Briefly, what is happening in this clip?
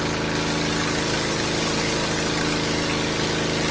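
Gas-engine pressure washer running steadily at full pressure while a 14-inch Whirl-a-Way surface cleaner sprays onto concrete: an even engine hum under a constant water hiss.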